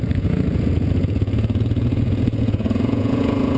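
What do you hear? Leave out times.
Quad bike (ATV) engine running under load, heard from the rider's seat, its pitch slowly rising through the first part.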